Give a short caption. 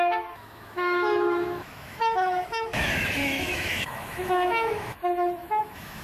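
UK passenger trains sounding their two-tone horns, one short high-low blast after another, with the rushing noise of trains passing between them.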